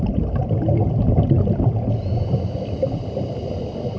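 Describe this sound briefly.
Scuba diver breathing through a regulator.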